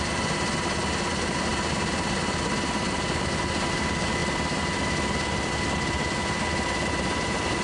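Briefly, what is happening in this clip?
Helicopter noise: a steady engine and rotor drone with a steady high whine over it.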